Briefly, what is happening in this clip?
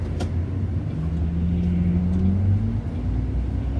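City bus driving, heard from on board: steady engine and road rumble with light rattles.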